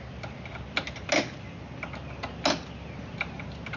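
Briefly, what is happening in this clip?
Irregular sharp metallic clicks and taps of a hand tool working the collars on a shifter kart's steering shaft, two of them markedly louder.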